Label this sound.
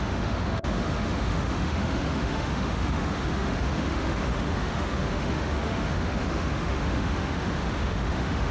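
waterfall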